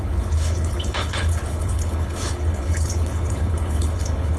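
Pea-stuffed kochuris deep-frying in oil in a kadai over low heat: a steady sizzle with small crackles and pops, and two sharp clicks a little over a second in.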